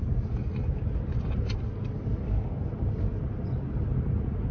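Steady low rumble of a car driving, heard from inside the cabin, with a couple of brief clicks about one and a half seconds in.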